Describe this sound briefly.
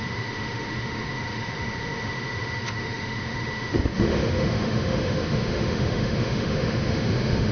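Gas furnace starting up: the draft inducer motor runs with a steady high whine over a mechanical hum.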